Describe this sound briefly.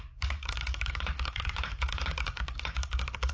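Akko 3068B 65% mechanical keyboard, stock and unmodded, with Akko Jelly Purple tactile switches in a steel plate, being typed on quickly and continuously.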